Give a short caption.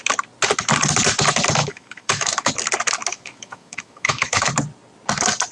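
Computer keyboard typing.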